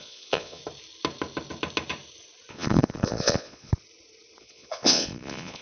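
Wooden spatula stirring potato chunks, tomato and fried onion in a clay handi: a run of quick knocks and scrapes against the pot, a denser stretch of scraping about halfway, another burst near the end, over a light sizzle of frying.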